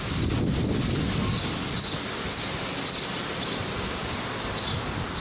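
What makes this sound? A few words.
house sparrow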